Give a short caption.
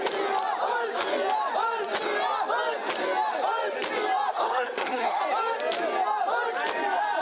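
Matam.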